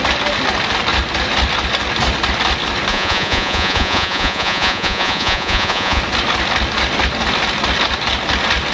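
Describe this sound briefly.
Large band sawmill's machinery running steadily: a constant mechanical drone with a fast low throb underneath.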